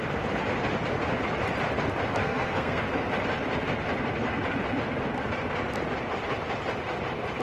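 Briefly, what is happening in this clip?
Steam-hauled train running past, its carriage wheels clattering over the rail joints, the sound gradually fading as it draws away.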